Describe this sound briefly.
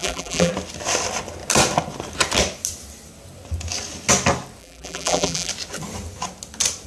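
Scissors cutting open a stiff clear plastic clamshell blister pack, the plastic crackling and crinkling as it is handled, with many sharp snips and clicks.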